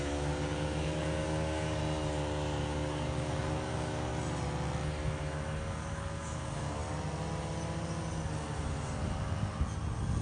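Several petrol brush cutters (grass trimmers) running together at high speed, their overlapping engine notes wavering slightly up and down. A few sharp ticks come in near the end.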